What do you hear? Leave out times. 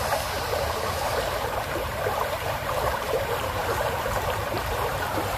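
A small, shallow stream flowing and rippling steadily.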